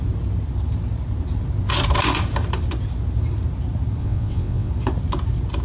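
Green-cheeked conure shaking out and fluffing its feathers: a brief, dense rustle about one and a half seconds in. A few light sharp clicks follow later, over a low steady hum.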